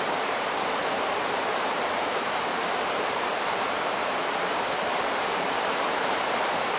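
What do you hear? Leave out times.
Heavy rain pouring down: a steady, even hiss.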